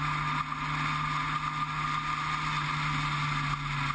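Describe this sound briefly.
Sports racing car's engine running hard on track, heard from onboard over wind and road noise.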